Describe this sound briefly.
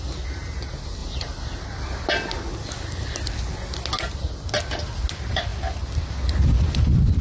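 Small fire of dry twigs burning in a steel fire bowl, crackling with scattered sharp snaps.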